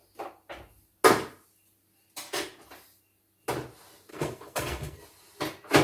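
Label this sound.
embroidery machine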